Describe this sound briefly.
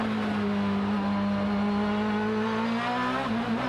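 Ferrari F430 GT2/GTC's 4.0-litre mid-mounted V8 race engine heard from inside the cockpit under hard acceleration, its note climbing and breaking with quick shifts of the six-speed sequential gearbox.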